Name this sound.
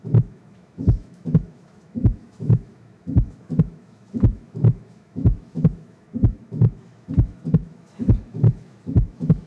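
heartbeat sound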